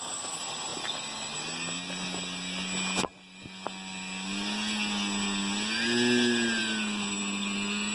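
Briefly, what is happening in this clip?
RC Sport Cub model airplane's motor and propeller buzzing.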